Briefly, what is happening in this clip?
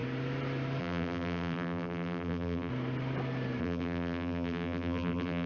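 New Holland LX665 skid steer loader's diesel engine running at steady revs as the machine works.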